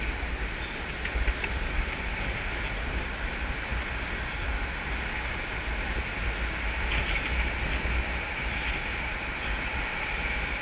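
Wind buffeting the worn camera's microphone: a steady low rumble with a hiss above it.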